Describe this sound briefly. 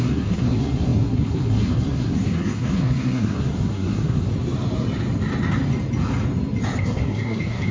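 Double-stack intermodal freight train's well cars rolling past: a steady low rumble of steel wheels on the rails.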